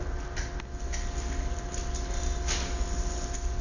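Steady hum and low rumble of the room, with a few scattered short clicks of computer keys as a text file is paged through in a terminal.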